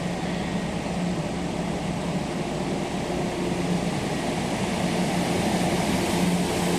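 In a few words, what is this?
electric train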